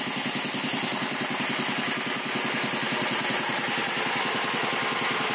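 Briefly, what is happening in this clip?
Quincy QR-325 piston air compressor pump, belt-driven by a 5 HP single-phase electric motor and set to turn about 621 rpm, running steadily with an even rapid pulse of its strokes. It is pumping up the tank under load, with the gauge part way up toward the 100 psi cut-off.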